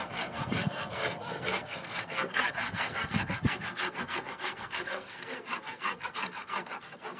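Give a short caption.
A hand rasp stroked quickly and repeatedly along a wooden guitar neck, scraping wood to round the neck over.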